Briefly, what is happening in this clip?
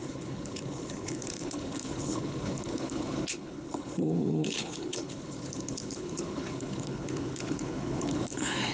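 Small clicks and light rattles of plastic model-kit parts being handled and pressed together.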